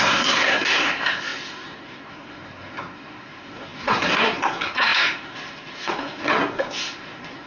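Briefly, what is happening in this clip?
Plywood frame pieces and strips knocking and clattering as they are handled and set down on a workbench.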